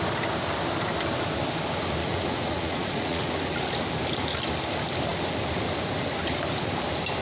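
Steady rushing of stream water, with a few faint light clicks or knocks in the second half.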